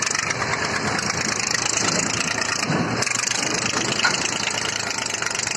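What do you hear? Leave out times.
Diesel tractor engines running under load as they pull a loaded trolley.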